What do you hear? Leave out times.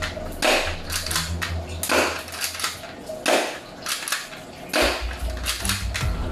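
Full-alloy Glock 17-style spring airsoft pistol firing 6 mm BBs.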